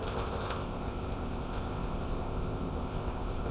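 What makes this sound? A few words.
bus engine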